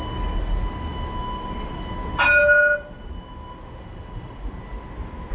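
Alstom Citadis tram pulling away from the platform: a steady electric whine over a low rumble, with one short horn blast, the loudest sound, about two and a half seconds in. A brief thud comes near the end.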